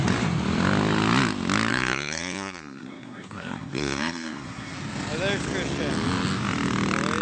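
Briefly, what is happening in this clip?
Dirt bike and quad engines revving up and down on a motocross track, with voices over them.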